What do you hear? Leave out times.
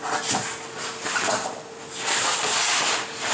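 Paper sheets and file folders rustling as they are leafed through by hand: a string of papery swishes.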